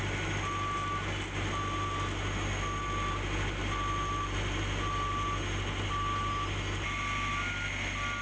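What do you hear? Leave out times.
Diesel road-paving machinery running.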